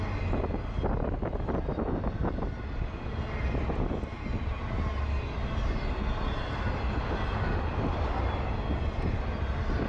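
Intermodal freight train of truck trailers on flatcars passing close: a steady rumble of steel wheels on the rails, with a run of clattering about a second in.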